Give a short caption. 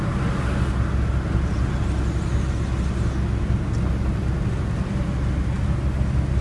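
Semi-truck's diesel engine and road noise heard from inside the cab while driving on the highway: a steady low drone that holds even throughout.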